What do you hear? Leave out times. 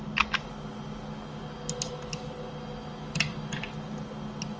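Computer keyboard and mouse clicking: about a dozen short, irregularly spaced taps over a steady low hum.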